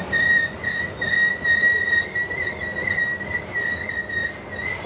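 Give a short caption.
Loaded coal train's hopper cars rolling past with the brakes applied on a downhill grade.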